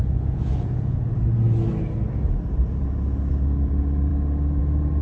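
Car being driven, heard from inside the cabin: a steady low rumble of engine and road noise, with two brief hisses of passing traffic in the first two seconds.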